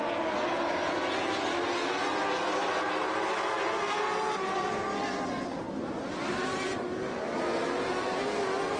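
A pack of motorcycle-engined dwarf race cars running hard together, several engine notes overlapping and wavering up and down as they pass. The sound dips and falls in pitch about five and a half seconds in, then builds again.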